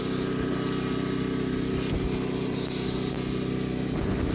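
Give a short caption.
A steady engine drone holding one even pitch.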